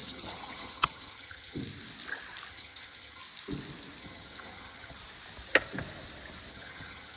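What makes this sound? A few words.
boat paddle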